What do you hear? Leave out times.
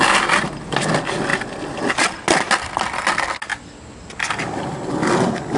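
Skateboard on asphalt: wheels rolling, broken by several sharp clacks of the board popping and landing.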